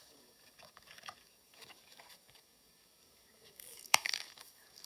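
Hands handling hard resin charms and a silicone mold: soft rustling and small clicks, then a sharp click about four seconds in with a few smaller clicks after it.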